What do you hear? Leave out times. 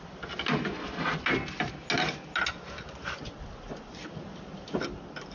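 A pry bar working a RAV4 engine loose from the transmission's bell housing studs: about a dozen sharp knocks and clinks at irregular intervals.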